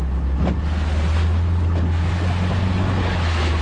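A boat's engine running with a steady low drone, under wind buffeting the microphone and the rush of water.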